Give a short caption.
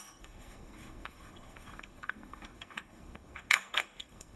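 Scattered metallic clicks and clinks of hand tools and fittings being handled at a stopped lathe, as an adjustable spanner is used and the freshly cut brass clock wheel is taken off its arbor.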